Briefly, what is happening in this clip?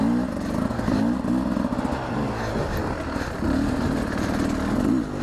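2023 Beta RR300 Racing's 300 cc two-stroke single-cylinder engine being ridden hard over an enduro trail. The throttle is repeatedly opened and chopped, so the engine note keeps rising and falling in pitch.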